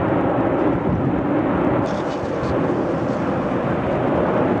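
Fogo volcano's lava vent degassing as lava gushes out, a loud, steady rushing noise with no break.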